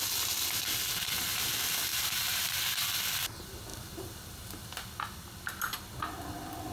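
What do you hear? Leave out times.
Diced onion frying in hot oil in a nonstick pan.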